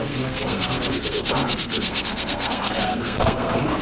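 Blue nitrile-gloved fingers rubbing on a clip-on microphone held right against them, giving a fast run of close, scratchy strokes at roughly ten a second. There is one bump on the mic about three and a half seconds in.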